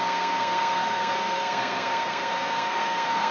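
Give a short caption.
Steady drone of running machinery with a constant whine.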